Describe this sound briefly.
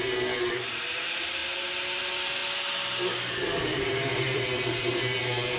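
A power tool cutting into a car's steel frame rail, running steadily with its pitch sagging and recovering as it takes load.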